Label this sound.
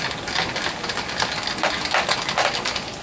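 screwdriver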